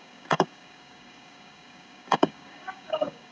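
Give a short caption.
Computer mouse button clicks.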